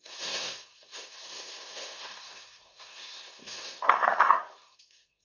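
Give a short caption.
Plastic bag crinkling and rustling as it is handled and pressed around a head of napa cabbage, in several bursts.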